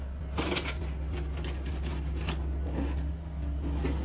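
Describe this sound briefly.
Doosan DX60-9C mini excavator running with a steady low engine drone while its boom, arm and bucket are worked hydraulically, with repeated short clattering and hissing noises throughout.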